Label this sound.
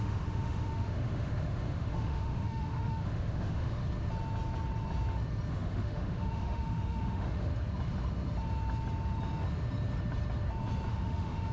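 train crossing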